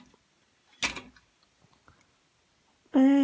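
Two short knocks, then a person starts humming one steady, held note about two and a half seconds in.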